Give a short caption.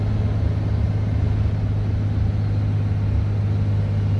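Scania N113DRB bus's 11-litre six-cylinder diesel engine running steadily, a constant low drone heard from inside the passenger saloon.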